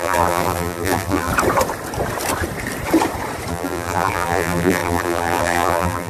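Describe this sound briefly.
Sea water lapping and splashing irregularly against the hull of a small outrigger fishing boat, with wind rumbling on the microphone.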